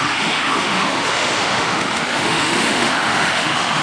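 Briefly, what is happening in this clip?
Several motocross dirt bikes racing on a dirt track, their engines revving up and down as they accelerate through the corners and jumps, loud and continuous.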